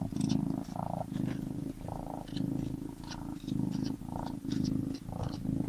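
Kitten purring steadily, the purr swelling and easing about twice a second with each breath in and out.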